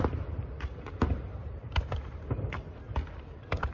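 Fireworks display: about ten sharp bangs of aerial shells bursting at uneven intervals, the first the loudest, over a continuous low rumble and crackle.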